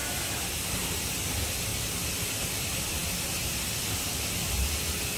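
Haas EC550 horizontal machining center running, with a loud, steady hiss over a low rumble.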